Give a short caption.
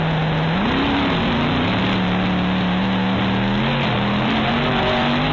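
Monster truck engine running loud, revving up and easing off repeatedly as the truck drives the dirt course, its pitch rising and falling several times.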